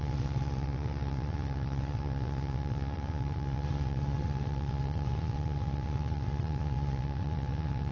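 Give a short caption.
Ski boat's engine running steadily at towing speed, heard from on board, with water rushing past the hull and wake.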